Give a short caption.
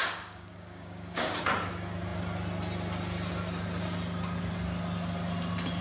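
Blacksmith's iron bar and tools knocking against the anvil and workbench.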